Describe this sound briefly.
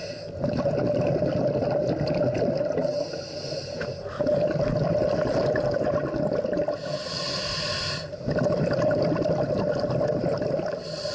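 Scuba diver breathing through a regulator underwater.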